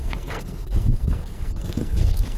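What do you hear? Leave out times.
Golden retrievers panting.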